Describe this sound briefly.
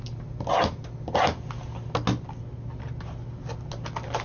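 Sealed trading-card pack wrappers crinkling and tearing open, with cards and packs being handled: scattered short clicks and rustles over a steady low hum.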